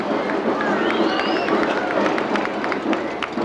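Street parade crowd on an old VHS camcorder soundtrack: many voices talking and calling out at once, with scattered sharp clicks and a high rising call about a second in.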